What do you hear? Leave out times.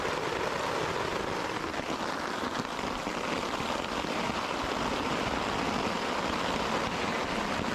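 Heavy rain mixed with marble-size hail pelting down, a dense steady hiss.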